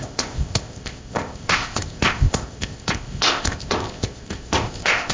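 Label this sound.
hand slaps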